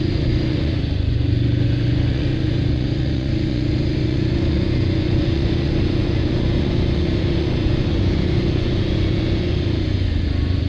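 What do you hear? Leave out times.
ATV engine running under way on a dirt trail, its pitch rising and falling with the throttle.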